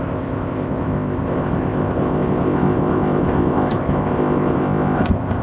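Steady road noise of a car heard from inside: tyres on a wet road with the engine running underneath. A couple of faint clicks come near the end, and the noise eases slightly in the last second.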